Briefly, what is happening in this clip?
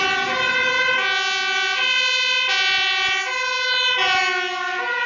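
Two-tone siren of a Dutch fire brigade Volkswagen Transporter van, alternating steadily between a high and a low note.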